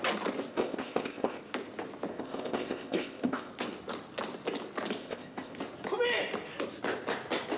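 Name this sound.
footsteps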